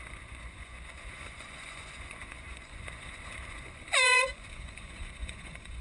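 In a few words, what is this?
air horn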